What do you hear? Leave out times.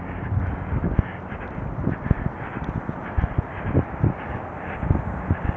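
Metal shopping cart pushed along a concrete sidewalk, its wheels and wire basket rattling and knocking irregularly over a steady background noise.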